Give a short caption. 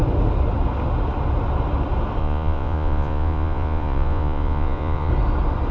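A car driving at highway speed: a steady rumble of tyre, road and engine noise.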